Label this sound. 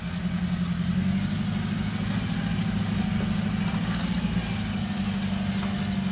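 truck engine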